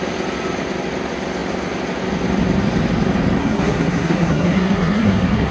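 Motor vehicle running: steady engine and road rumble with a low hum that grows louder about two seconds in.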